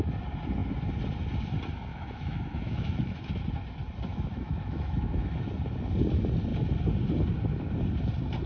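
Heavy earthmoving machinery running: a steady low diesel rumble from the excavator and screening plant, with wind buffeting the microphone.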